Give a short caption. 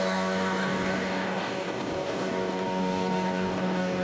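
Marlin 9.8 outboard motor running steadily at high throttle, pushing an inflatable boat at speed, with wind buffeting the microphone.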